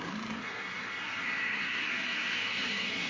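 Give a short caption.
Snowdog tracked snow machines running through deep snow, the engine note rising and falling repeatedly as the throttle works under load.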